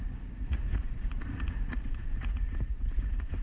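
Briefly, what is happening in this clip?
Mountain bike descending rocky singletrack: tyres crunching over loose stones, with irregular clattering and knocking from the bike and camera mount as it bounces over rocks, over a heavy wind rumble on the microphone.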